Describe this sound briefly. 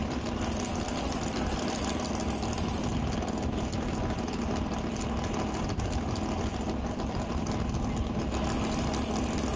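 Front-engine dragster's V8 idling steadily through open exhaust headers, a loud, even running sound with no revving.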